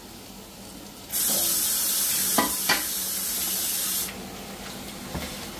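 Onion pakoras deep-frying in a wok of hot oil: a steady sizzle that turns loud about one and a half seconds in and drops back abruptly about three seconds later. Two light clinks come in the middle.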